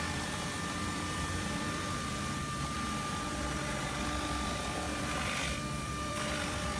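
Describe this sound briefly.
CNC router spindle running with a steady high whine and hum while its cutter mills a white foam block, with a few brief louder rasps as the tool bites in.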